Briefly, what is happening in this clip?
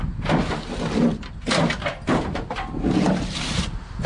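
Irregular metal knocks, clanks and clatters of scrap from a wrecked vehicle being pulled apart and handled by hand, over a low steady rumble.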